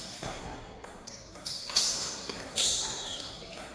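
Table tennis ball clicking off rubber paddles and the table during a rally, about five sharp hits in three seconds, each with a short high ring.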